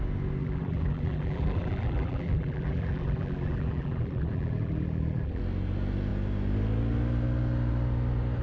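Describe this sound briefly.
Motor scooter engine running under way, its pitch rising and falling several times as the throttle is opened and closed through the curves, over a steady rush of riding noise.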